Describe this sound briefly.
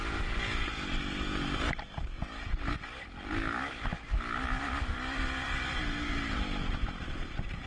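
Dirt bike engine revving up and down again and again as it is ridden hard over a rough trail, the pitch rising and falling with each throttle change. Heavy low rumble and short clattering knocks from the bike over the bumps run underneath.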